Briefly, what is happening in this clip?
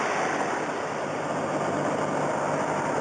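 Curtiss P-40 fighter's piston engine and rushing airflow heard from inside the cockpit.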